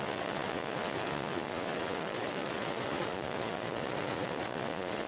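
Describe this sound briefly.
Water released from the dam's outlet valve, jetting out as a powerful spray with a steady, loud rush.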